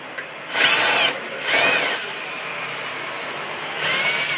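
Bosch cordless drill-driver backing out the back-cover screws of an LED TV, in three short runs. Each run has a motor whine that rises and falls in pitch.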